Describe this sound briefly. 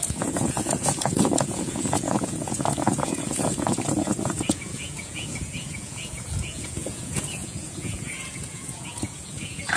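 Hand food-preparation sounds: dense clicking and knocking of kitchen work early on.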